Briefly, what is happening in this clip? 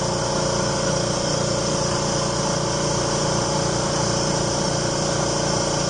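Air compressor running steadily as it inflates a car tire through a hose on the valve stem. The tire has just been repaired with a screw and silicone. The sound dips briefly a few times.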